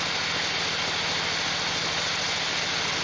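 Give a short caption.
Band sawmill running steadily, its blade sawing lengthwise through a trembesi (rain tree) log: an even, unbroken sawing noise over the steady hum of the machine.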